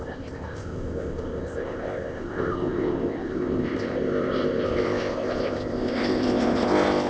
Tréméloir, France - air show
On a sunday at the Air-show, walking through the crowd. Bretiling planes and other old flying machines sounds coming in and out.